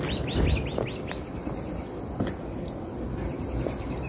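A small bird calling: a quick run of about six short chirps in the first second or so, then fainter chirps near the end. A few soft clicks and a low thump come in between.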